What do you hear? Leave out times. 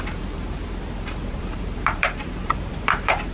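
Kitchen handling sounds: scattered clinks and taps of spoons and containers against a glass mixing bowl and the countertop.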